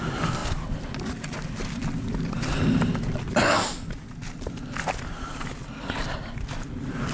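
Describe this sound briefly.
Footsteps crunching through dry leaf litter and brush, with a steady low rumble underneath.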